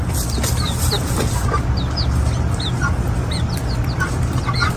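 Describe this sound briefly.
Chickens clucking while they forage.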